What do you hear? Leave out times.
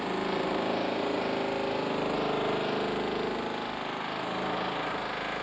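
Power saw cutting through a factory-new car's sheet-metal body.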